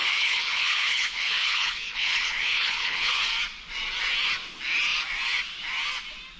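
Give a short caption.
A chorus of wildlife calling from the creek.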